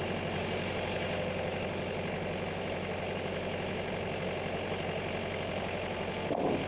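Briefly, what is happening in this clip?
Wood-Mizer LT70 portable band sawmill running steadily, with two sharp knocks, the first the louder.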